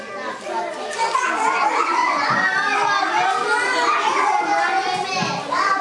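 A group of young children talking and calling out all at once, a dense babble of overlapping voices that gets louder about a second in.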